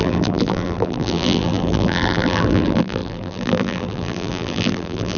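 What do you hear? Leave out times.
Steady low rumble of surf and wind on the microphone, with a handful of sharp clicks and knocks from the crab snare and gear being handled.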